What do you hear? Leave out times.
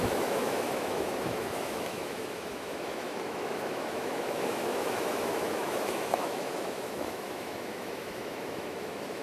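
Strong gusty wind rushing.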